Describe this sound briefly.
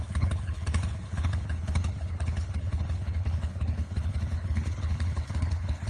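Carbureted 1998 Harley-Davidson Fat Boy's Evolution V-twin.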